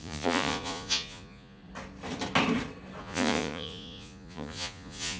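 Metal parts and tools being handled during work on an air-conditioner condenser fan motor: three loud clunks with a short ring, about half a second, two and three seconds in, plus a few lighter knocks, over a steady low hum.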